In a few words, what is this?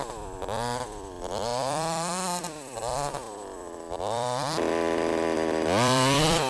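RC car engine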